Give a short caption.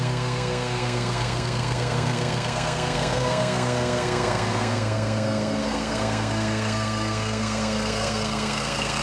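Zero-turn ride-on mower's engine running steadily.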